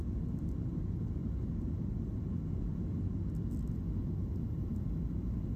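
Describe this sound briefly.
Jet airliner cabin noise on the ground before take-off: a steady low rumble of the engines at low thrust and the wheels rolling on the taxiway, with a faint steady high whine.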